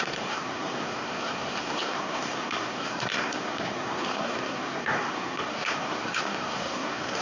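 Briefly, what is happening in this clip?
Scattered short, sharp crunches and clicks of someone eating fried chicken-chop crumbs and french fries, over a steady faint hiss.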